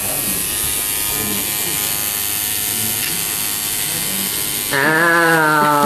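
Coil tattoo machine buzzing steadily as the needle works into the skin. About five seconds in, a long drawn-out human voice sounds over the buzz, falling in pitch.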